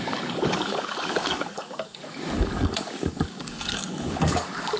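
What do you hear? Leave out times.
Water swishing and lapping around a narrow wooden log canoe as it moves on a small river.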